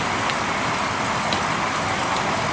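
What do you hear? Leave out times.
Steady, even background noise like a hiss.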